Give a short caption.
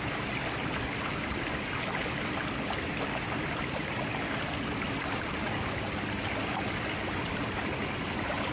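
River water running steadily over a shallow riffle, a continuous even rush of flowing water.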